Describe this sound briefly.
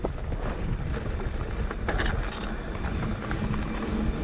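Mountain bike rolling down a dirt trail: knobby tyres over dirt and rocks, the bike rattling, over a steady low rumble.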